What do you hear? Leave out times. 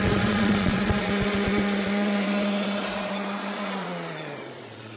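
Electric palm sander running at a steady speed.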